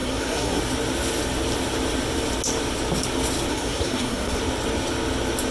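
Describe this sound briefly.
Steady hum of a Stago Start 4 coagulation analyzer and lab room, with a few sharp clicks.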